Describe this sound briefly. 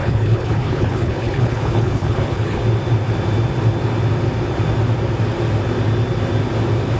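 MD 500-series police helicopter running on the ground before lift-off, its turbine engine and rotor giving a steady sound with a thin high whine over it.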